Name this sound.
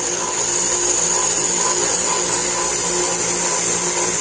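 bandsaw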